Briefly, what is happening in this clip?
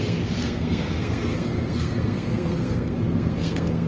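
Old scissors gliding along a polypropylene banner, a soft scraping hiss of the blades through the plastic, over a steady low mechanical hum in the background.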